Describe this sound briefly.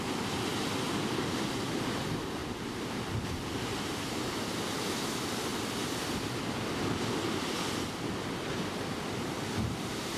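Heavy storm surf breaking against a rocky shore and stone sea wall.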